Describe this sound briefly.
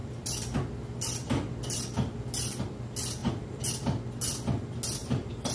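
Socket wrench ratchet clicking in short strokes as a loosened clutch nut is backed off.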